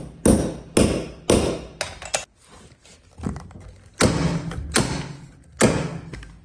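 Sharp tool strikes fastening a carpet runner to wooden stairs: about two strikes a second for the first two seconds, a few lighter taps, then three more strikes a little under a second apart, each ringing briefly in the wooden stair.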